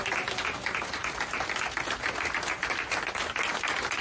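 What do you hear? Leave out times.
Audience applauding: many hands clapping without a break.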